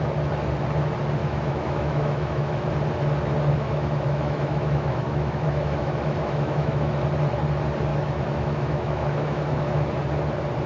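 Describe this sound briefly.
Packard 99319 single-speed 1/5 hp electric motor running at its rated 1050 rpm, spinning a 20-inch four-blade LAU propeller at 27° pitch. A steady motor hum over the even rush of air moved by the blades.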